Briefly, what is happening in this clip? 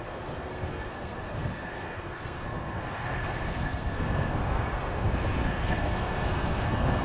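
Several F-4EJ Kai Phantom IIs' J79 turbojet engines roaring on the runway.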